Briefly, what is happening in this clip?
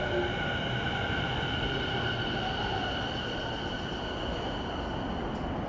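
Tokyo Waterfront Area Rapid Transit 70-000 series electric train braking into the station: the whine of its Mitsubishi VVVF inverter and traction motors steps down in pitch as it slows. Steady high tones ride above the whine.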